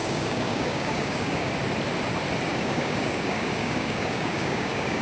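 Waterfall and creek water rushing in a steady, continuous roar.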